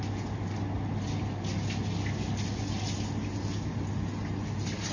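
Water running from a garden hose, with a steady low hum underneath.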